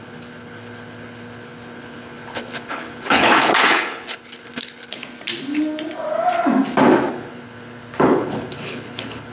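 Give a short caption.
Sharp metal clanks and knocks from hand tools working a seized lower kingpin bushing out of a Dana 60 steering knuckle.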